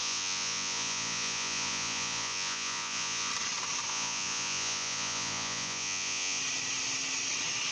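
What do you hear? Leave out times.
Philco food processor's motor running steadily at speed with its grating disc, shredding a carrot pushed down the feed tube.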